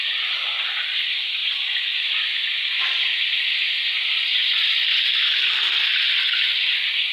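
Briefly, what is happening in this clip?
Flour-coated chicken pieces frying in hot oil.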